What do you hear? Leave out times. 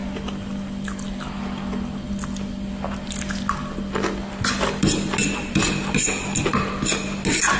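A metal spoon and fork clink and scrape against a ceramic plate, gathering up the remaining fried noodles. The sharp clinks come in bunches.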